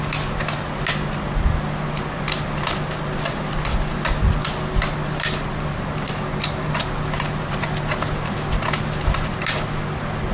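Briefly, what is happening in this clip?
Yashicaflex C twin-lens reflex camera's knob being turned by hand: irregular small mechanical clicks and ticks, now and then a soft knock, over a faint steady low hum.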